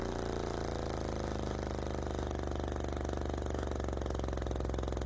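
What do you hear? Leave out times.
Dayton Audio Epique E150HE-44 5.5-inch subwoofer driver, unenclosed, playing a very low sine tone from a signal generator at high cone excursion, with a buzzy, engine-like overtone on top.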